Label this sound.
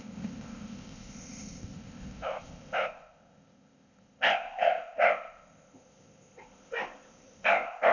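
dog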